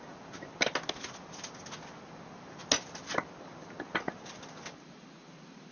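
A scattering of short, sharp clicks and knocks at irregular intervals: a quick cluster about a second in, the loudest about three seconds in, and a pair just after four seconds.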